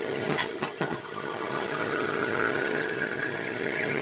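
Steady rush of running water, with a few sharp clicks and a knock about half a second in.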